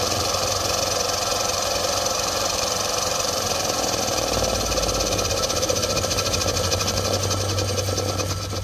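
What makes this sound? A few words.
electric motor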